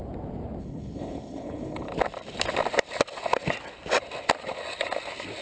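Wind rushing over the microphone during a parachute descent. About two seconds in, the jumper lands and the wind gives way to a run of knocks, scrapes and fabric rustling right against the camera.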